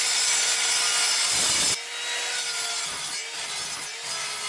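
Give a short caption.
Evolution Rage R210 SMS mitre saw cutting through metal flat bar. The motor whines steadily, and its pitch sags under load.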